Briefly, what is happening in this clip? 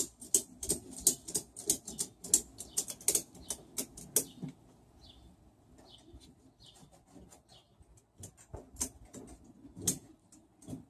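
Tie-down straps being worked over a dinghy.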